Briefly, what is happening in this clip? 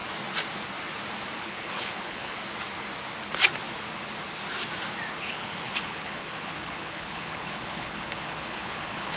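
Hands crumbling and kneading swollen, water-soaked Quellerde (an expanding potting-soil brick) in a bucket.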